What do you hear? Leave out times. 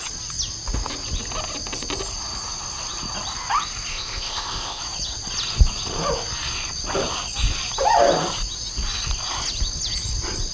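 Insects droning steadily at a high pitch, with scattered short scrapes and knocks as a brick is rubbed across a car's metal bonnet.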